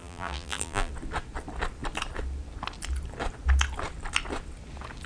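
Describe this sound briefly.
Close-miked chewing and mouth smacking as a big handful of basmati rice with egg curry is eaten: a constant patter of sharp, moist mouth clicks.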